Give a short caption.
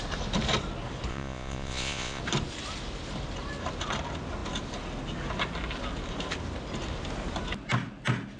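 Building-site sounds.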